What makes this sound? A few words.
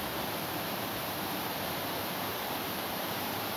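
waterfall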